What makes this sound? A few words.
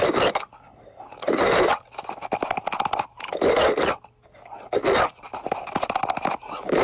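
chewing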